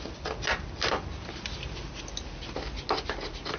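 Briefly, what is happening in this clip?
Ratchet wrench clicking as the power steering reservoir's top bolts are undone.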